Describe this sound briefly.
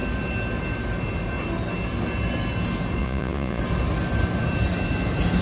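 Diesel-hauled commuter train of bi-level passenger cars rolling through a level crossing, its wheels squealing on the rails with a steady high tone over the rumble.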